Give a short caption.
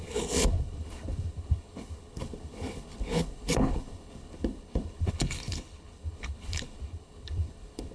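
Kitchen knife cutting carrots and lettuce on a cutting board: irregular knocks and scraping strokes.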